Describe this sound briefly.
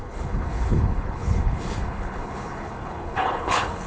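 Wind rumbling in gusts on the microphone.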